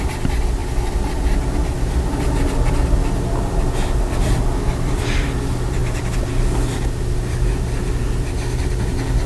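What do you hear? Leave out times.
Water brush tip stroking over coloring-book paper, a soft brushing and scratching as it wets watercolour pencil, with a few light taps.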